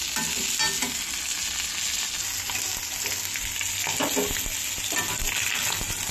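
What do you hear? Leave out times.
Fish intestines and fat sizzling in hot oil in a kadhai, with a steel spatula scraping and clinking against the pan as the pieces are stirred and turned.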